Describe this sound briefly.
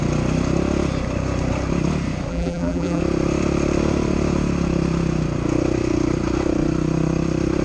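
Dirt bike engine running under way on a trail ride, its note rising and falling as the throttle opens and closes.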